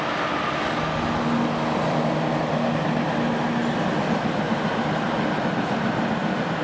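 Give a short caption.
A train running through a station: a steady, loud rumble of wheels on rail.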